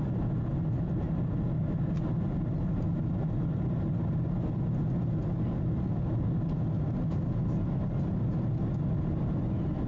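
Steady low roar inside the cabin of a Boeing 777 airliner in flight after takeoff: its twin jet engines and the rush of air past the fuselage.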